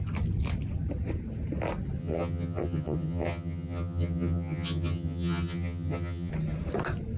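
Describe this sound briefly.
Close-miked chewing and biting of rice and tomato stew eaten by hand: wet mouth clicks and scattered crunches over a steady low background hum.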